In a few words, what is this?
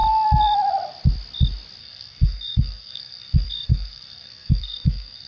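heartbeat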